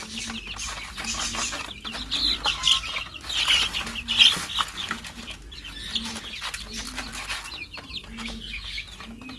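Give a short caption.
A flock of young chicks cheeping continuously as they feed, with many small high calls overlapping.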